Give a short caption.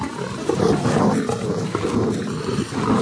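A cornered leopard fighting off an attack on the ground: harsh big-cat calls one after another.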